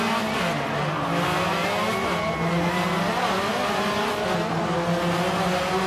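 Subaru Impreza WRX STI rally car's turbocharged flat-four engine revving hard as the car accelerates, the pitch climbing and dropping several times as it runs up through the revs.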